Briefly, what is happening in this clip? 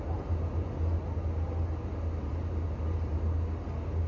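A vehicle engine running steadily, a low, even rumble with no change in speed.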